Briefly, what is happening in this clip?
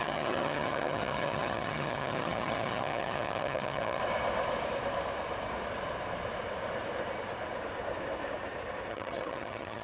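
Freight train of oil tank cars rolling past at speed.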